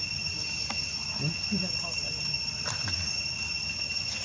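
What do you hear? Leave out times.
Insects droning steadily with two even shrill tones.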